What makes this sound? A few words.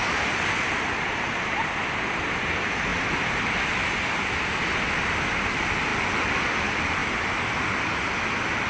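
ocean waves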